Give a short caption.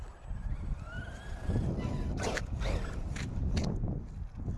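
Arrma Granite electric RC monster truck being driven on asphalt, its motor whine rising and falling with the throttle. Tyres run over the road, and there are a few sharp knocks as it tips and tumbles.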